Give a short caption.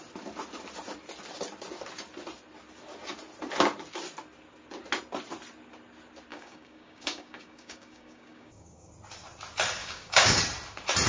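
Cardboard boxes and their plastic and tape wrapping being handled and torn open: rustling, crinkling and scraping.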